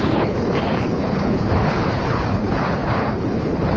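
Loud, steady rush of wind buffeting the microphone, with a deep rumble, from fast speedflying flight low over snow.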